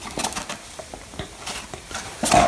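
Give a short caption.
Cardboard firework packages being handled: scattered rustles, scrapes and light knocks as tubes and boxes are picked up and set down.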